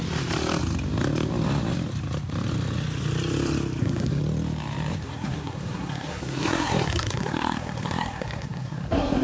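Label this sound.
motorcycle engine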